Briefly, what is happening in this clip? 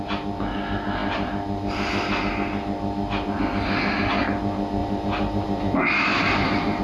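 A steady low hum runs throughout.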